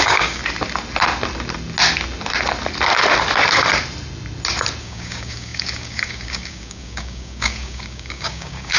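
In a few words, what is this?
snack bag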